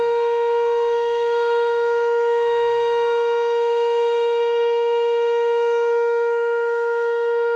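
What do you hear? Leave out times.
Federal Signal single-tone electromechanical warning siren sounding during its monthly test, held at a steady pitch with no rise or fall.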